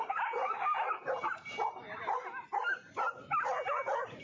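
Many caged puppies yapping and whining at once, a dense overlapping chorus of high calls with no break.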